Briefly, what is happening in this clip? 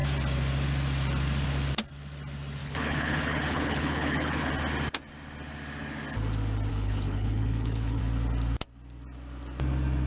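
Hummer H3 drivetrain heard from underneath while driving.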